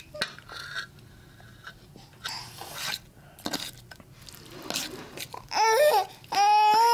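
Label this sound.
child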